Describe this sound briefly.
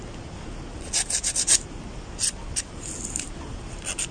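A Staleks nail file with a coarse replaceable abrasive pad rasping against a fingernail in quick back-and-forth strokes.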